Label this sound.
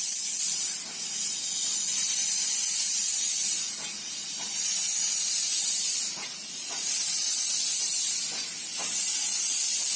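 steam locomotive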